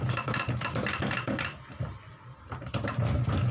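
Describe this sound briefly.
Gear shafts and selector forks of a Tata Zest gearbox being rocked and pulled in their casing, metal parts rattling and knocking in quick runs with two short pauses. The cluster is stuck: water got into the gearbox and has locked it in place.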